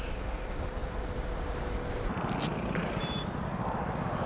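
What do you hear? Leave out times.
KTM 390 motorcycle at highway speed: wind rush over the helmet microphone mixed with the engine's running note.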